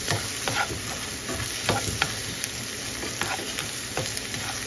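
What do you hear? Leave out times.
Scrambled eggs with ham, onion and green chile sizzling in oil in a frying pan, stirred and turned with a spatula that clicks and scrapes irregularly against the pan.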